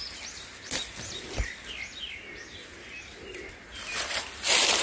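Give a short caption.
Leaves and twigs of a wild rose bush rustling close to the microphone.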